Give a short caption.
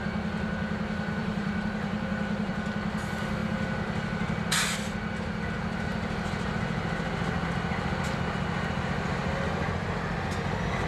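Diesel freight locomotives passing slowly, their engines running with a steady deep rumble.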